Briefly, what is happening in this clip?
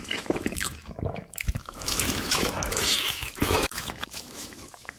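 Close-miked eating of sauced fried chicken: crunchy bites through the coating.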